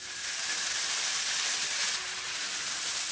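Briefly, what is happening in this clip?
Food being stir-fried in a hot pan.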